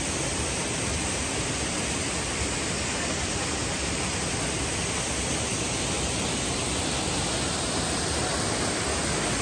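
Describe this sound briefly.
Waterfall rushing.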